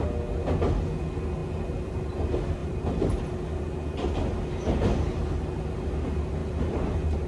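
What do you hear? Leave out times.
Hankai Tramway streetcar running along its track, heard from inside the cab. A steady rumble and hum.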